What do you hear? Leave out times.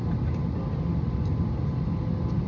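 Steady low rumble inside the cabin of an Airbus A320 with its two CFM56-5B engines at idle, a faint steady whine over it, and a few light clicks and rattles.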